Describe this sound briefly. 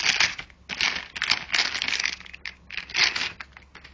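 Cardboard box and packaging rustling and crinkling in irregular bursts as hands rummage through them.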